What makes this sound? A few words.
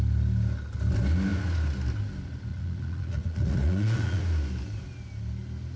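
car engine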